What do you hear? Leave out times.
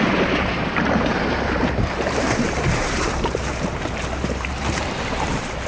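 Shallow surf washing and swirling around a kayak as it is pushed out through the breaking waves.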